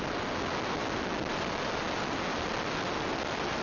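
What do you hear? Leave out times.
Onboard sound of an RC model airplane's motor at takeoff power and in the climb.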